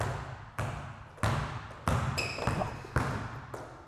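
A basketball being dribbled hard on a court floor, about six bounces spaced a little over half a second apart. A brief high squeak comes about halfway through.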